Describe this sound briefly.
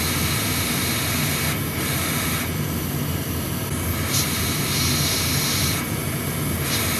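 Steady rushing of a hot air rework station's blower held over a circuit board.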